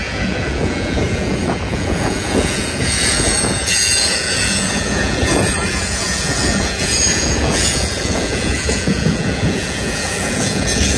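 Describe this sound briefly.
CN double-stack intermodal freight train's container well cars rolling past close by: a steady rumble and clatter of steel wheels on rail, with a thin high wheel squeal over it.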